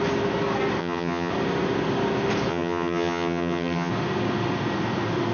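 NAW trolleybus running along a city street, heard from inside: a steady electric motor hum over road noise. The hum's pitch drops slightly about two-thirds through, with a few light clicks and rattles.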